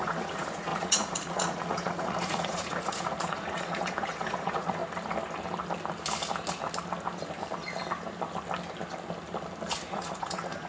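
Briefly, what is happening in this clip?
Chicken stock boiling hard in a large metal pot, a dense steady bubbling and crackling. Rice is being added to the boiling liquid, with a few short sharp clicks and clatters.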